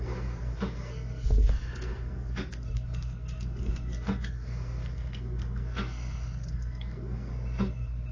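Small metallic clicks and taps of a 7/16 wrench and outboard-carburetor parts being handled, with one louder thump about a second in, over a low steady hum.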